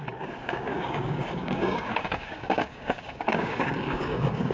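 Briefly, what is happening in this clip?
Skateboard wheels rolling on concrete, broken by repeated sharp clacks of the board popping and landing and the scrape of the board sliding on concrete ledges.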